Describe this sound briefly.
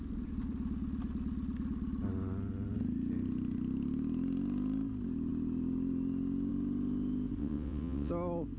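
Triumph Thruxton's parallel-twin engine running steadily under way. Its pitch drops and climbs again a few times as it changes gear.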